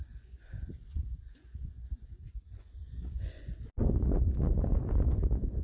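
Wind rumbling on the microphone while walking, with footsteps on a trail; after a cut about three and a half seconds in, the wind rumble gets louder and steadier.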